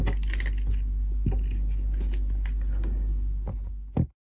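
Scattered light taps, clicks and paper sounds of a book, pages and pens being handled on a desk, over a steady low hum. A sharper knock comes about four seconds in, then the sound cuts to silence.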